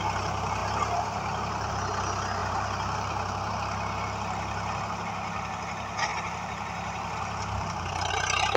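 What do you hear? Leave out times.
Swaraj 855 FE tractor's diesel engine running steadily while pulling a rotary tiller through a field.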